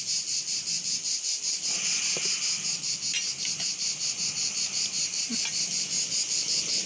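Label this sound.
insects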